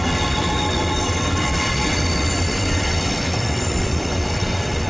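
EF81 electric locomotive rolling slowly over the points and curve, its wheels squealing in several steady high tones over a low, continuous rumble.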